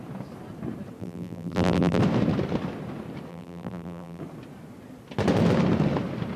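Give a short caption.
Fireworks display.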